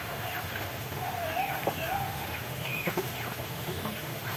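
Chickens clucking and chirping, with many short falling calls and one longer wavering call about one and a half seconds in. A few sharp clicks are mixed in.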